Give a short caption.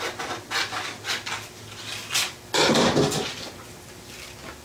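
Scissors snipping through the clear plastic carrier sheet of holographic heat transfer vinyl in a run of quiet cuts.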